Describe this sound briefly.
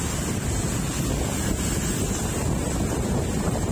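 Wind buffeting the microphone on a moving motorcycle: a loud, steady rush that covers the bike's road and engine sound.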